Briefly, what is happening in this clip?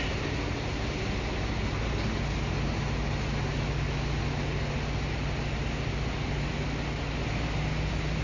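Heavy-haul truck and multi-axle low-bed trailer rolling slowly past under a steel barge hull: a steady diesel engine drone with tyre and road noise.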